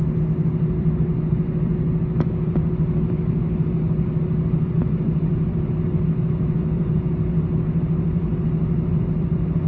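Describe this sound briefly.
Steady cabin drone of an Airbus A318-111's CFM56 jet engines at idle during taxi, heard inside the cabin: an even low hum with a fainter higher tone over a rushing noise.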